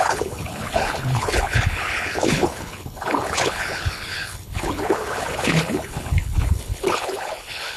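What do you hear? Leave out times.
Footsteps wading through a shallow creek, with irregular sloshes and splashes of water and the rustle and crackle of brush and branches being pushed through.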